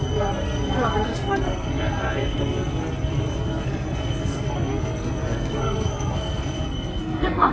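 Boeing 747 cabin ambience at the gate: a steady low rumble of the cabin air conditioning, with faint voices of passengers and crew and a thin steady high whine that stops near the end. Right at the end a woman begins a safety announcement in Thai.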